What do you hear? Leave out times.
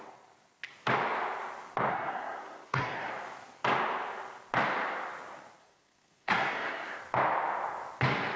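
Flamenco shoes stamping on a wooden floor.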